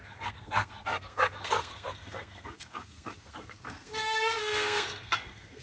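Dog panting quickly and rhythmically, about three or four breaths a second, from hard scent work on a track. About four seconds in, a single drawn-out squeal lasting about a second, stepping slightly down in pitch.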